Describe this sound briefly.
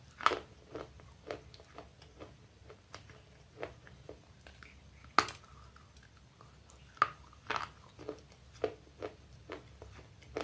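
Pieces of broken baked clay pot being bitten and chewed.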